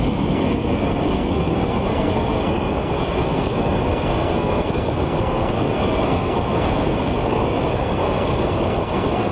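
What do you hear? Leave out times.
Car driving at speed, with a steady, loud mix of engine, tyre and wind noise.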